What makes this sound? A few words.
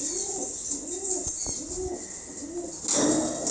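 pigeon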